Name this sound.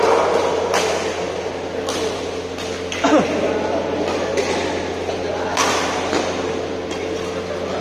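badminton racket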